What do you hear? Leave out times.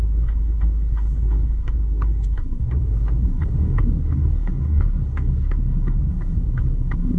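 Inside the cab of a 2019 Mercedes-Benz Actros lorry on the move: a steady low engine and road drone.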